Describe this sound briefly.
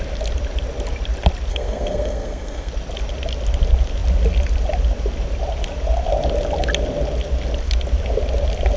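Shallow-water surge heard underwater: a steady muffled rumble of moving water that swells and eases, with scattered faint clicks and crackles.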